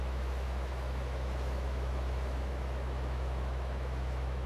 Shihlang Diving Area, Lüdao Township - On the coast
On the coast, Sound of the waves
Zoom H2n MS +XY
Lyudao Township, Taitung County, Taiwan, October 2014